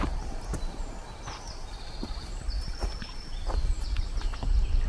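Footsteps on a forest path, coming regularly, with several songbirds singing short whistled phrases all around. A low rumble swells about four to five seconds in.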